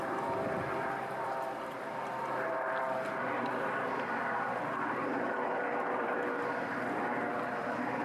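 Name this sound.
engine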